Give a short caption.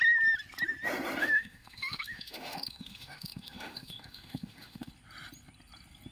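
A young male water buffalo snorting close by.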